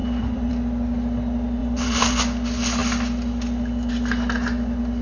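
Spice shaker being handled and shaken: a short rattly burst about two seconds in, with a small click near the start and lighter rustles near the end.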